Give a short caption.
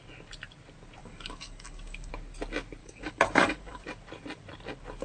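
Close mouth sounds of a person chewing food.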